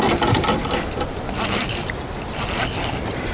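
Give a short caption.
Baitcasting fishing reel being handled and cranked.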